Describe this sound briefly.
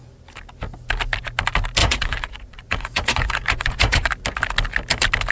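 Typing on a computer keyboard.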